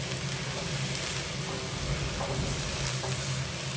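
Vegetables sizzling steadily in a nonstick frying pan on high heat as they are stirred with a silicone spatula, with a few soft scrapes and taps of the spatula against the pan. A steady low hum runs underneath.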